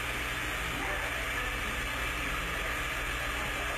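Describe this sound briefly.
Steady rushing background noise of a hair salon, with faint distant voices.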